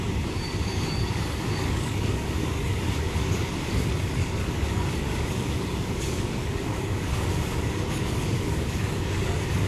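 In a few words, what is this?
freight train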